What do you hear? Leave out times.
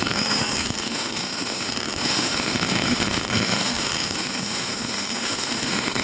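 MIG welding arc crackling and sizzling steadily as a robot-held torch runs a vertical seam on a steel box section, throwing spatter.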